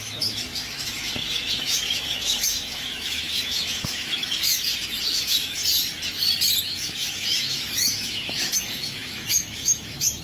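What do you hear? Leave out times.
A flock of caged budgerigars chirping and chattering together, a dense constant twittering with short sharp calls standing out.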